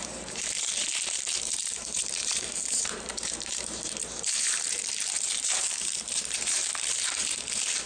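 Foil wrapper of a trading-card pack crinkling and crackling in the hands as it is handled and ripped open, in an uneven run of rustles.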